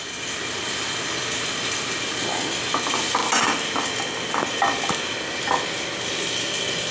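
Chopped garlic sizzling in olive oil in a stainless steel pot as a wooden spatula stirs it, knocking against the pot a few times midway.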